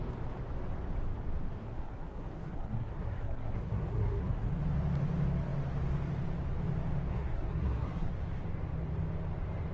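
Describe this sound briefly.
Street ambience of road traffic: a steady hiss of passing cars.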